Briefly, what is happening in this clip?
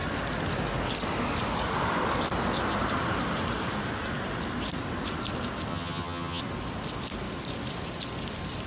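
A squirrel gnawing and crunching on a raw carrot.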